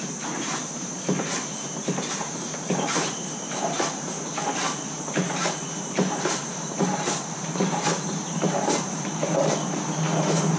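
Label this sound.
fuel tank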